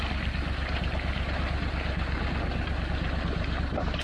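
A lifted golf cart's small engine runs steadily as the cart works its way through deep mud, with a couple of short knocks near the end.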